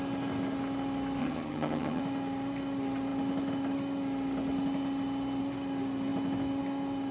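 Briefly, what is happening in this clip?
Menzi Muck M535 spider excavator's diesel engine running steadily under hydraulic load as the machine works its arm and legs down a near-vertical wall.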